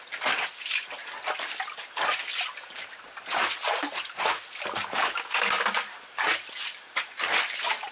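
Muddy water being scooped and poured into buckets by hand: irregular sloshing and splashing, with a louder splash and knock a little past halfway.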